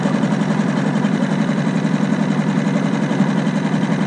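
Small outboard motor on an inflatable dinghy running steadily, with a fast, even chugging.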